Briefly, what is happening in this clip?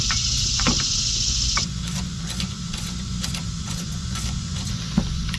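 Scattered light metal clicks and clinks of hand tools and parts as a Jeep Grand Cherokee's front wheel hub and bearing are put back together.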